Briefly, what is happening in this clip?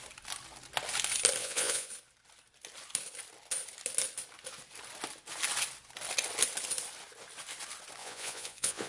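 Loose, unsorted coins (pennies, nickels, dimes and quarters) pouring from a bottle into a plastic quart container: a continuous jingling clatter of coins landing on coins, with a few short pauses.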